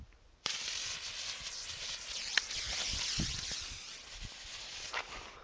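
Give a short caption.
A single sharp pop.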